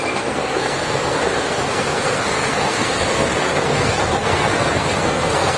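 Quarry rock face collapsing in a landslide: a loud, continuous rushing rumble of falling rock and earth.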